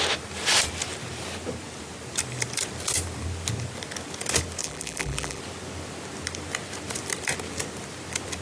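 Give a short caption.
Lego Technic plastic parts being handled and fitted together: scattered small clicks and taps at irregular intervals.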